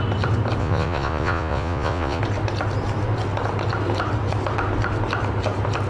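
Metal spoon stirring thick cake batter in a plastic bowl, clicking and scraping against the bowl's sides a few times a second as the food colour is mixed in. A steady low hum runs underneath.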